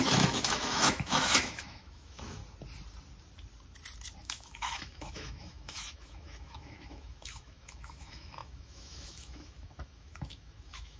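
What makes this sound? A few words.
ice scraping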